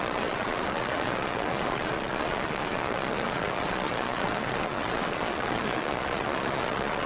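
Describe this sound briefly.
Steady, even rush of heavy rain and wet-road spray heard while riding a scooter through a downpour, with no breaks or changes.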